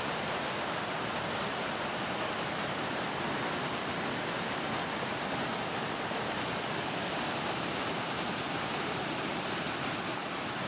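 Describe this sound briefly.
Roaring River's white water cascading steeply over a jumble of boulders at the Alluvial Fan waterfall: a loud, steady rush of water close to the microphone.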